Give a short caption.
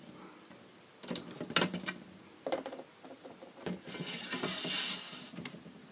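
A few sharp knocks and clatters.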